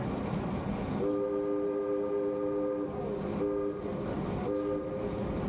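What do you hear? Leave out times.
Excursion train running with steady, loud wheel and car noise.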